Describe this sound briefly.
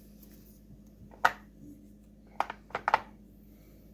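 Flat wooden magnetic toy fish pieces being dropped and laid one after another into a round storage tub, giving a run of irregular wooden clacks and clatters.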